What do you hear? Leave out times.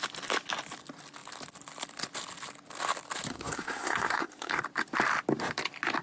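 Hands handling hamster-treat packaging: plastic packets crinkling and rustling, with irregular clicks and taps as clear plastic storage boxes are picked up and handled.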